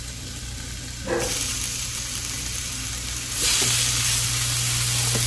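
Pork chops searing in a little oil in a hot cast iron skillet, a steady sizzle that gets louder in two steps, about one and a half seconds in and again past three and a half seconds, as more chops are laid into the pan.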